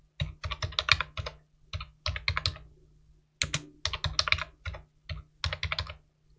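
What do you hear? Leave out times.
Computer keyboard being typed on: several short bursts of key clicks with brief pauses between them, faint.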